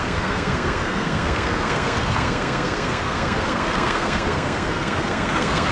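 Steady rush of river water flowing over a stony bed.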